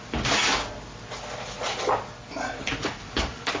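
Light workshop handling noises: a short scrape about half a second in, then a few small scattered clicks and knocks, as a tool is picked up.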